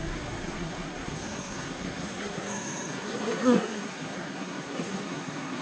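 Carniolan (Carnica) honeybees buzzing around an open hive; a bee flies close past the microphone about halfway through and again near the end, the first pass the loudest sound.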